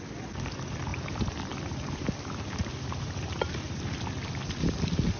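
Pot of potatoes and onions bubbling as it boils over a wood-ember fire, a steady hiss with many small pops and crackles. A few low thuds come in near the end.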